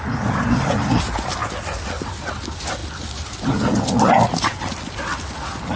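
Several dogs playing and chasing each other on grass, with short dog vocal sounds, the loudest coming about three and a half seconds in.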